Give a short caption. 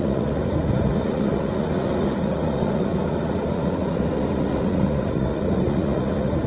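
Diesel engine of a JCB 3DX backhoe loader running with a steady, unchanging drone.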